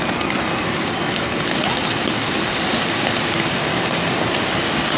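Fish sizzling over a charcoal fire in a wire grill basket as liquid is poured onto it from a jug, a steady hiss with scattered small crackles. One sharp pop about two seconds in.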